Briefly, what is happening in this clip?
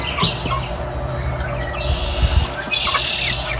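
Chickens clucking and chirping softly, with many short high calls scattered throughout, over a steady low hum.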